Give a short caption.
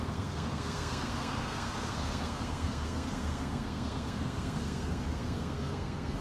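Steady street ambience on a rainy day: an even hiss over a low rumble.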